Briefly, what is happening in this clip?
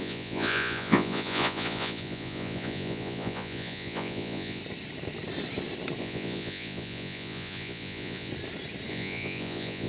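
Steady high-pitched droning of insects, with a few isolated clicks.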